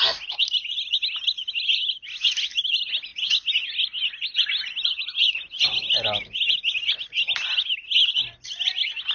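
A group of baby chicks peeping continuously, many rapid high chirps overlapping, with a few sharp clicks among them.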